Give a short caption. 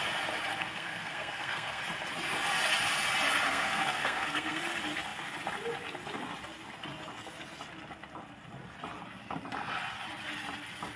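Hot jaggery water poured into semolina roasted in ghee, sizzling and hissing loudly as it steams.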